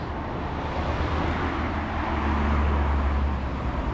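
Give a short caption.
Road traffic: cars passing one after another, each a rumble with tyre noise that swells and fades.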